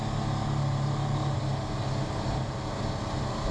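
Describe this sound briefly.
Polaris RZR 900 side-by-side's twin-cylinder engine running under way on a dirt trail, its pitch rising and falling with the throttle.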